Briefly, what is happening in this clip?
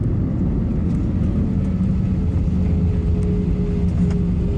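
Airliner cabin noise during the landing rollout of an Airbus A320, heard over the wing.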